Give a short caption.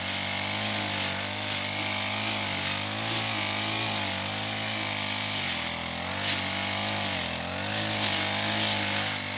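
Backpack four-stroke brush cutter with a Chinese Honda-copy engine running at high speed while cutting grass and weeds. The engine pitch wavers up and down as the load on the cutting head changes.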